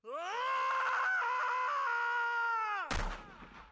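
A long human scream that rises, holds for about two seconds and falls away, cut off about three seconds in by a sudden loud bang with a rumbling tail.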